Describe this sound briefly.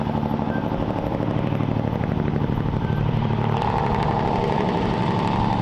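Diesel engine of a long-nose heavy truck pulling trailers as it comes round the bend and passes.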